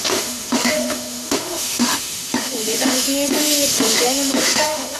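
A spoon stirring and knocking against a metal pot about twice a second, while onion, spice paste and yogurt masala sizzles in hot oil as it is fried for a pulao.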